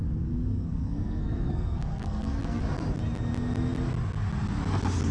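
A Chevrolet Trailblazer SS's V8 and a pickup truck racing at full throttle toward and past the listener. The engine pitch climbs and drops back with each gear change, and the sound is loudest as they pass about five seconds in.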